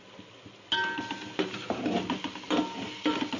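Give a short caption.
Onion paste frying in oil in a metal pot: a steady sizzle with scattered crackles.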